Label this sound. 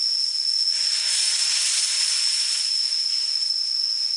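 cleaver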